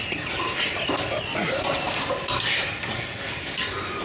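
Irregular knocks and clatter of hands and bare feet striking and gripping the steel bars of a metal-frame jungle gym as people climb and grapple on it, the loudest knock just under two and a half seconds in.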